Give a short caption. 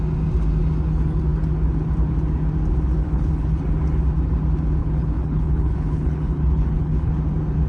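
Steady cabin drone inside an Airbus A321 on the ground after landing: a low rumble with a constant low hum from the jet engines at idle.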